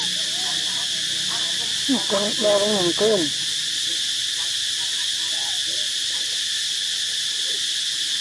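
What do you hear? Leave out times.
Steady outdoor insect chorus, a constant high buzzing drone.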